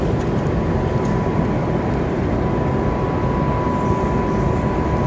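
Steady low rumble of background noise with a faint steady high tone, and a brief hiss right at the start.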